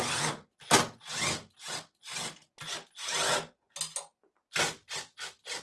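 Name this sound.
cordless driver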